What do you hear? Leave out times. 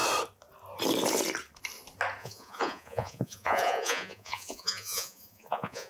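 Close-miked eating sounds.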